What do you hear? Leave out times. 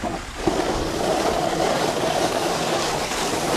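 Snow shovels scraping and pushing snow across lake ice in long noisy swells, with wind on the microphone.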